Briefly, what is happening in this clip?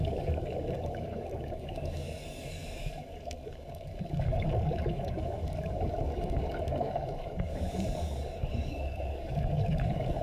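Scuba diver breathing through a regulator, heard underwater: a short inhale hiss.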